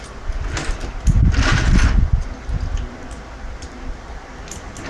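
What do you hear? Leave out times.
Die-cast and plastic parts of a Bandai GX-31V Voltes V robot toy clicking and knocking as they are handled and fitted together.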